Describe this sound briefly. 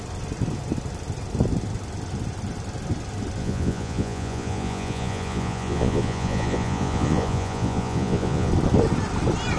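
A diesel-hauled passenger train pulling away and picking up speed, heard from an open coach window.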